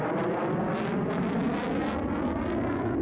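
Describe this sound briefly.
USAF F-35A's Pratt & Whitney F135 turbofan running in afterburner: a loud, steady jet roar whose tone sweeps slowly.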